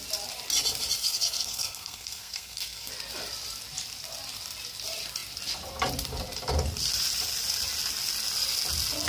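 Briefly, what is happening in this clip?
Beaten eggs sizzling steadily in hot oil in a wok, with scattered taps and scrapes of a cooking utensil against the pan.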